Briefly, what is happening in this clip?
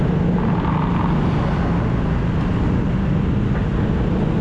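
Steady rumble of road traffic and wind heard while riding a bike along a town street, with a few vehicles swelling past.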